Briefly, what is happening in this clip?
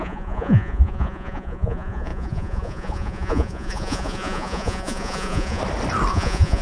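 Sea water sloshing and splashing around a camera riding at the water's surface, with wind rumbling on the microphone.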